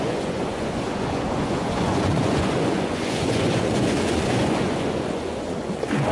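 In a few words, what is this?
sea waves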